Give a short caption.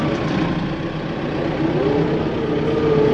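Vehicle engine running steadily.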